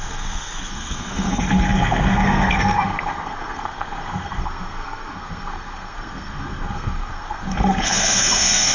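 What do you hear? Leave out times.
Scuba diver breathing through a regulator underwater.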